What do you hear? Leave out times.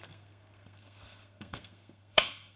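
Chef's knife slicing a courgette into thin rounds on a chopping board.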